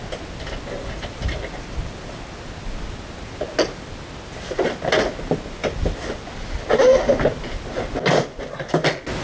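Plastic knocks, clicks and rattles as a BMW's air-intake housing is worked loose and lifted out of the engine bay, with a few sharp clicks.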